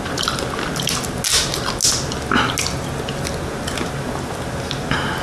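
Boiled crawfish shells cracking and snapping as they are twisted and peeled by hand: a handful of short, sharp cracks spread over several seconds.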